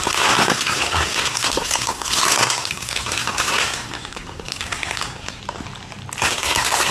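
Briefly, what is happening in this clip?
Plastic packaging crinkling as it is handled and pulled off a product box, in stretches broken by a few short pauses.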